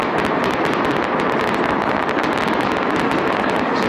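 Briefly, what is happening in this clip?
Aerial fireworks display: a continuous dense crackling and popping of many shells bursting at once, steady in loudness with no single bang standing out.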